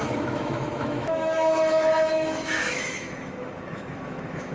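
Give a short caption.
Sri Lanka Railways Class M4 diesel locomotive running as it moves slowly over the tracks, a steady rumble of engine and wheels.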